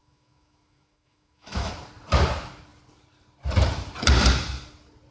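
An aikidoka falling hard onto gym mats after being thrown, twice about two seconds apart. Each fall is a pair of loud thuds about half a second apart.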